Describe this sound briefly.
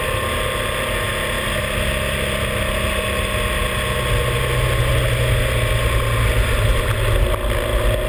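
Motorcycle engine running at road speed, heard from a mount by the front fender, under heavy wind and tyre noise.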